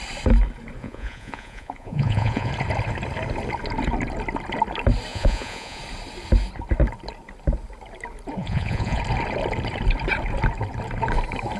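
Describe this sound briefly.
Scuba regulator breathing heard underwater through a GoPro housing.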